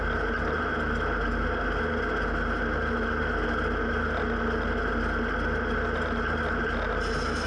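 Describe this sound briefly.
Zetor 7340 tractor's four-cylinder turbo diesel engine running steadily while driving on the road, heard from inside the cab.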